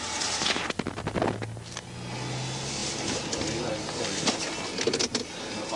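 A pickup truck towing a utility trailer drives past, over a low steady hum, with muffled voices in the background.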